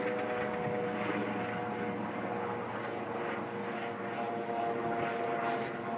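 Helicopter flying high overhead: a steady drone with a few held tones.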